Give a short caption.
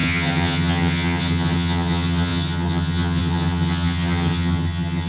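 Farm tractor engine running steadily as it pulls a small square hay baler, slowly fading as it moves away.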